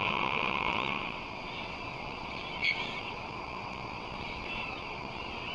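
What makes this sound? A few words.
osprey chick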